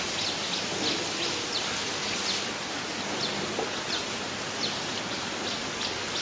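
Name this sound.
outdoor ambience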